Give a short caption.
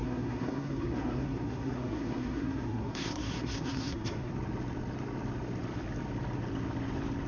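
Boat's outboard motor running steadily at low speed, a constant hum.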